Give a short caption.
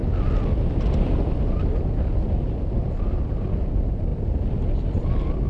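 Wind rushing hard over an action camera's microphone in flight, a steady low rumbling buffet, with faint voices under it.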